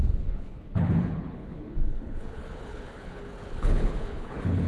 Poznan, Piatkowo district - PKO bank
(binaural) ambience of a specious hall where bank individual customers get their business handled. (sony d50 + luhd pm01bin)
Poznań, Poland, 21 September 2015, ~14:00